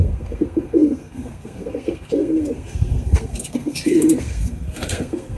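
Domestic pigeons cooing over and over in a loft, with low bumps and a couple of sharp clicks.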